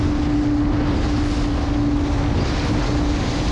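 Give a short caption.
Twin Evinrude 250 two-stroke outboards running steadily at cruising speed, a constant engine note over the rush of water along the hull and wind buffeting the microphone.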